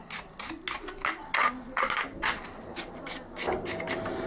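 Paintbrush dry-brushing across a corrugated plastic yoghurt pot: quick, scratchy brush strokes, about three a second.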